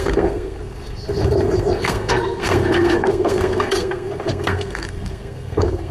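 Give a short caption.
Road bike with a handlebar-mounted camera: steady wind and tyre noise while riding on a paved road.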